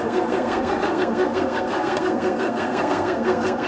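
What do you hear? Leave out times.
Starter cranking the Chevrolet truck's gasoline straight-six steadily without it catching, in an even, rapid rhythm. The engine is not getting fuel, which the owners put down to a fuel pump that has quit.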